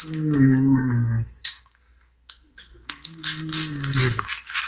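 A man's drawn-out groans, two of them each over a second long with the pitch sinking, and breathy hissing in between, as he struggles with very sour candy in his mouth.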